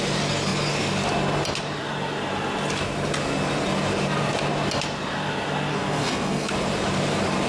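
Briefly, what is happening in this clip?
Automatic cotton swab machine running: a steady motor hum under fast, dense clicking and clattering from the swab conveyor and mechanism.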